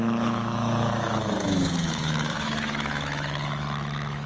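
Propeller airplane with a piston engine flying past. It starts suddenly, drops in pitch as it passes, then fades away.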